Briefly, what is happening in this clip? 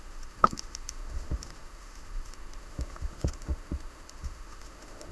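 Muffled underwater sound heard through a camera housing below the surface: a low rumble of moving water with irregular clicks and knocks, over a faint steady tone.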